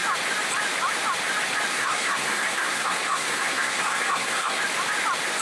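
Many overlaid copies of a home-video soundtrack of a young child's voice and room sound, smeared together into a steady hiss with many short, overlapping rising and falling voice-like glides.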